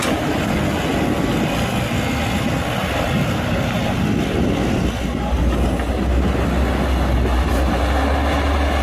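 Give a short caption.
CAT 312 hydraulic excavator's diesel engine running under load as it digs and loads dirt.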